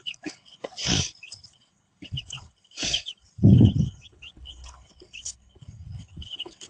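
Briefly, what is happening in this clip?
A brood of young broiler chicks peeping continuously, many short high chirps overlapping, with scattered knocks and low thumps.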